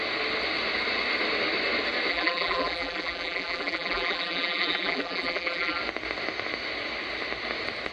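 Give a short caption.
Shortwave static and hiss from a DSP SDR (Malachite clone) receiver in AM mode as it is tuned up through the 49-meter band between stations, with a few brief, faint whistling tones along the way.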